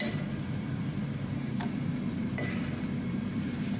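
A wooden spatula setting toasted burger buns down on a glass platter: a few light knocks and scrapes against the glass. A steady low hum from a kitchen appliance runs underneath.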